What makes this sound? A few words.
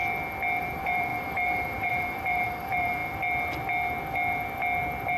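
crossing bell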